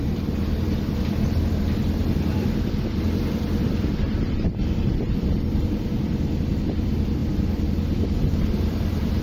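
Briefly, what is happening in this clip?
Steady engine drone and road noise from a moving vehicle, with wind on the microphone.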